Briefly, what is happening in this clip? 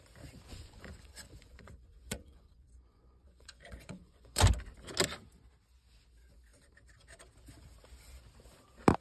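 Rustling and handling noise from car-stereo wiring and plastic connectors being worked behind the radio slot.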